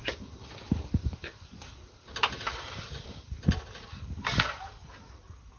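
Scattered light clinks and knocks of a ladle, cups and spoons against a steel kadhai and bowls, with a few soft low thumps.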